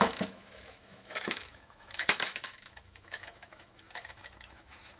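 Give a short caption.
A loose metal bracket and nuts clinking and rattling inside a plywood amplifier enclosure as it is turned over and shaken by hand, with a handful of irregular sharp clinks and knocks of the wooden box.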